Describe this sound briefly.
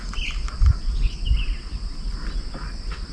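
Several small birds chirping and calling, short calls one after another, over a steady high-pitched hum and a low rumble.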